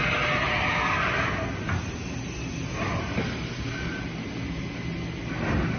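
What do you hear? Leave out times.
MultiCam 3000 CNC router working through an automatic tool change to pick up a quarter-inch bit.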